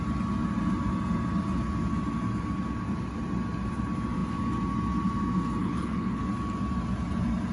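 A steady low mechanical hum with a thin constant whine above it; the whine drops out for a moment near the end.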